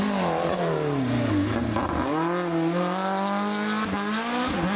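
Rally car engines under hard throttle. One engine's pitch falls away over the first two seconds as the car goes by. Then another car's engine holds a high, steady note, dipping briefly twice near the end.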